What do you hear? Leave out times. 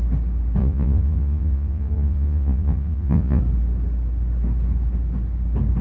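Inside a Tobu 500 series Revaty limited-express electric train at speed.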